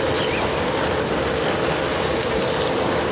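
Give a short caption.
Steady machinery drone of the 1949 steamship Wilfred Sykes, a steam-turbine Great Lakes bulk freighter, as it passes close by, with a constant hum and low rumble and wind noise on the microphone.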